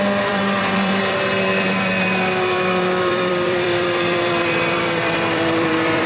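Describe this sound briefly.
TOS Svitavy F2T-80 double-sided planer coasting down after being switched off at its stop button: its two cutterheads spin down with a whine of several tones that falls slowly and steadily in pitch.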